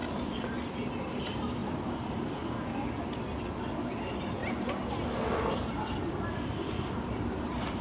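Steady high-pitched chorus of crickets trilling, over a low, even background rumble.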